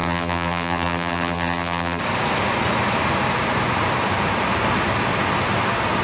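Biological safety cabinet's blower fan running, a steady airflow rush with a low hum.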